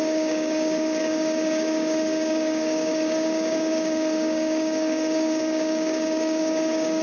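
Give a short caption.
Cessna 172N's four-cylinder Lycoming engine and two-blade propeller droning steadily in flight, heard from a camera mounted outside the cabin, over a rush of wind.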